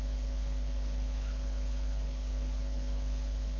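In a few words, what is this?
mains hum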